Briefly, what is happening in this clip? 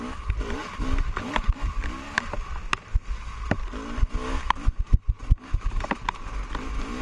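Off-road dirt bike engine revving up and down again and again as the throttle is worked along a rough trail, with knocks and rattles from bumps and heavy low rumble on the microphone.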